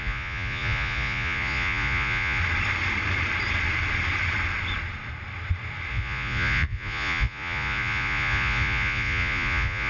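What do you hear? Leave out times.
Snowboard running fast over packed snow, a steady rushing hiss of the base and edges on the snow mixed with wind buffeting the body-mounted camera's microphone, broken by a few very short gaps.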